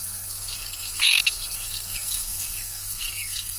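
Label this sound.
tern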